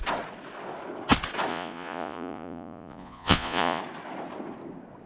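Three shotgun shots, the second about 1.3 seconds after the first and the third about two seconds later, each followed by a long echo rolling away across the open marsh.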